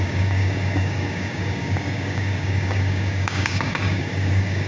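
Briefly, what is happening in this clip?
A steady low hum runs under a wooden paddle and a metal spoon working a large aluminium pot of thick harees.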